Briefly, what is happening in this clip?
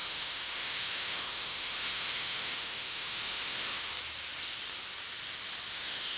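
Chopped cluster beans and brinjal sizzling in hot oil in a wok as they are stirred, a steady loud hiss.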